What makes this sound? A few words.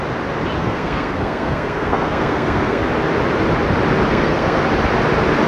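ocean waves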